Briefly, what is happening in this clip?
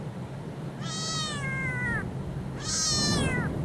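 A kitten meowing.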